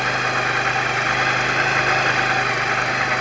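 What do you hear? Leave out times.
Single-cylinder four-stroke GY6 scooter engine idling steadily on a very cold morning, a little fast.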